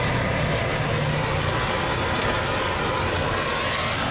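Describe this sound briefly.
Oxy-fuel gas torch hissing as it heats and welds a motorcycle muffler.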